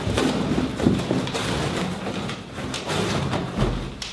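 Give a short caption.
Cardboard being ripped and crumpled by hand, a run of tearing and crackling with knocks against the floor.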